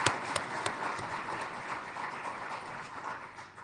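Audience applauding, a steady patter of many hands clapping that dies away toward the end.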